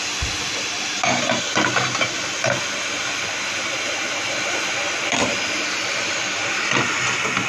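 Aluminium idli plates clinking and knocking against the rim of an aluminium idli pot as they are set in, about five metal knocks with the loudest about five seconds in. Under them, a steady hiss from the pot of boiling water.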